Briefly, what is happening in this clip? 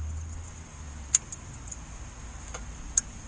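Scattered light clicks and ticks from small metal parts being handled at an engine's crankshaft oil seal housing, about eight at irregular spacing.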